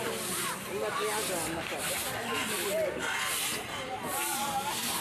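Rusty metal drain grate scraping against the concrete edges of a gutter as it is manhandled into place, with a few sharper scrapes among the rasping, over background voices.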